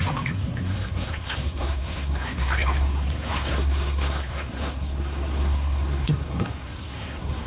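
A knife slicing through raw beef on a wooden chopping stump, with small wet, sticky clicks as the meat is cut and pulled apart, and one sharp knock a little past five and a half seconds in.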